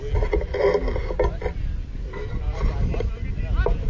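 Distant shouts from players on the field, short calls near the start, around a second in and just before the end, over a steady low rumble of wind on the microphone.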